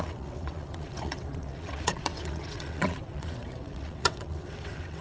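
Handling noises at a PVC drain pipe joint as cloth is packed into it to seal the pipe: a few scattered small clicks and knocks, over a steady low hum.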